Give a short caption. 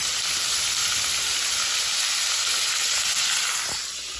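Pork pieces sizzling as they fry in a wok, with a metal spatula scraping and clicking against the pan as they are stirred.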